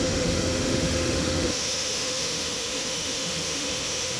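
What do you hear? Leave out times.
Sandblaster gun blasting rusty metal parts inside a blast cabinet.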